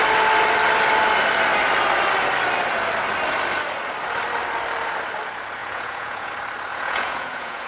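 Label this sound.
tractor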